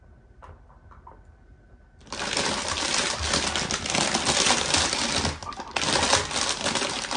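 A plastic salad bag crinkling loudly and without a break, starting about two seconds in: the packaging sound the guinea pigs know means fresh greens are coming. Before it come a few faint light taps.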